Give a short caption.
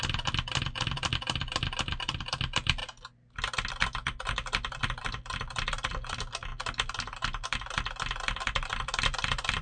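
Redragon Yama K550 full-size mechanical keyboard with Redragon Purple tactile switches, an aluminum plate and ABS OEM keycaps, typed on. A few separate heavy keystrokes come first.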